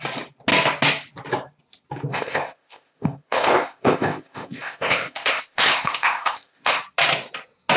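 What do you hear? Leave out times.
Trading cards and Upper Deck Premier tin boxes being handled on a counter: a quick run of irregular clicks, taps and rustles, with a few sharper knocks as tins are set down.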